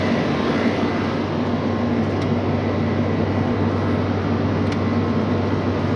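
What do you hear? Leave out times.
Air-cooled chiller machinery running with a steady, low, droning hum.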